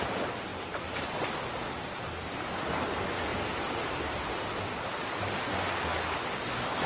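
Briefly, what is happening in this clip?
Sea waves washing onto a beach.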